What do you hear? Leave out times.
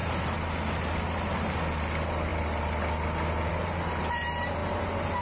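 Diesel engine of a Plasser & Theurer Unimat 08-275 track tamping machine running steadily with a deep constant hum.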